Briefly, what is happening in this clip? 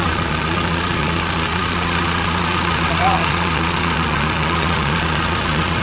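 An engine idling steadily.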